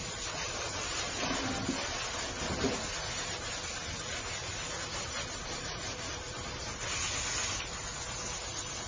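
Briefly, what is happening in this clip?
Water jet from a hose spray nozzle hissing steadily as it washes an air conditioner's coils and housing.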